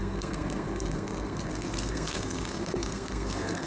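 Coriander seeds and curry leaves frying in a little oil in a nonstick pan over low heat: a faint sizzle with scattered small crackles and ticks, a couple of them sharper in the middle.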